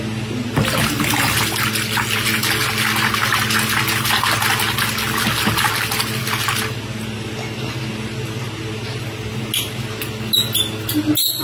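Water splashed and swished by hand in a plastic basin for about six seconds, then stopping. A few sharp clicks or knocks near the end, which are the loudest sounds.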